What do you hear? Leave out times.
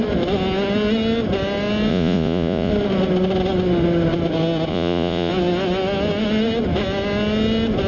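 Single-cylinder two-stroke engine of a 125cc shifter kart at racing speed, heard from on board. It revs up and drops back again and again as the kart accelerates, changes gear and brakes into the corners.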